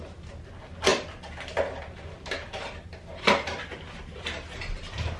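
Small cardboard retail box being opened by hand: a series of sharp snaps and scrapes as the flaps are pulled open and the card is handled, the loudest about a second in and just under three and a half seconds in.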